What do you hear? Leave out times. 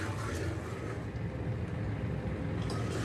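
A steel ladle stirs and scrapes popcorn kernels in hot oil inside an aluminium pressure cooker, with the kernels rattling and sizzling. It comes in two spells.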